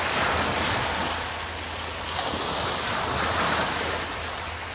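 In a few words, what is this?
waves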